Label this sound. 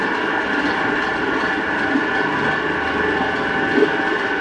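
electric motor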